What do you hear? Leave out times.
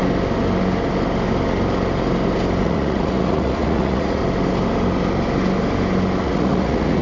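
TroyBilt riding lawn mower engine running steadily at an even pitch as the mower drives across the grass, with no stalling or cutting out.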